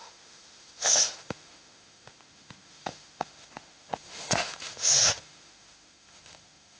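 A person sneezing twice, about four seconds apart, each a short, sharp burst, with a few faint clicks in between.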